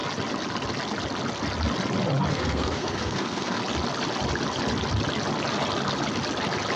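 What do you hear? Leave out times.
Soy-sauce duck braise boiling hard in a pot, a steady bubbling with a few sharper pops.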